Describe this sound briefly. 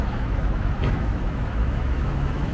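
City street traffic noise with wind rumbling on the microphone.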